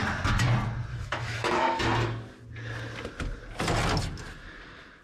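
Sheet-metal furnace access panel being handled and pulled off, giving a series of metallic clanks and scrapes, the loudest around the first two seconds and another near four seconds in.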